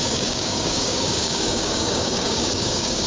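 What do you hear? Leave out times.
Food sizzling in a hot pan: a steady hiss with a few light clicks and knocks.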